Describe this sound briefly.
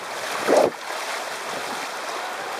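Water rushing steadily down an open family waterslide under a sliding rider, heard from the rider's position on the slide.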